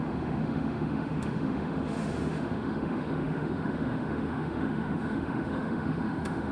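Steady low room hum, with a few faint clicks of laptop keys as a command is typed.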